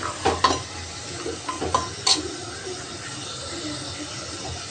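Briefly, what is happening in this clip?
Steel spoon stirring and scraping mutton pieces against the sides of an aluminium pressure cooker.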